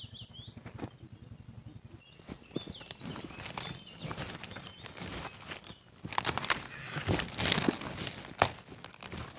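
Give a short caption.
Footsteps and rustling leaves as a person moves through vegetable-garden plants, with sharp clicks and crackles.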